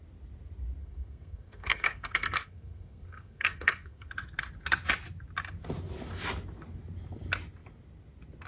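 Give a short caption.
Hands handling diecast metal model cars and their packaging: irregular clicks, taps and small rattles.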